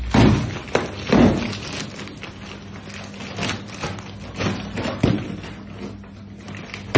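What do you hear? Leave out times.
Plastic wrap on a rolled memory foam mattress being cut and pulled off by hand: irregular sharp crackles, snaps and thumps, a few of them loud.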